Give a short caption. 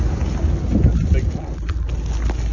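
Car driving: a steady low road rumble and wind noise inside the cabin, with a couple of sharp knocks.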